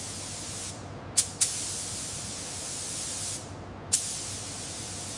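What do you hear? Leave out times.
Factory sounds.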